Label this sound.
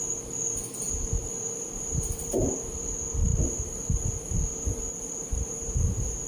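chalk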